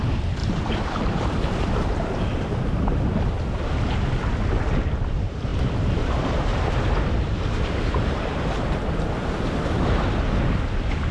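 Strong wind rumbling on the microphone over rough, choppy sea, with waves sloshing and breaking around a kayak and the splash of paddle strokes. A steady, dense noise with no let-up.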